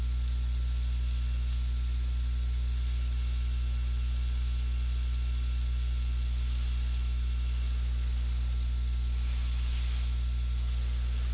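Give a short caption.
Steady low electrical hum, a mains hum with its even overtones, holding unchanged throughout, with a faint hiss above it.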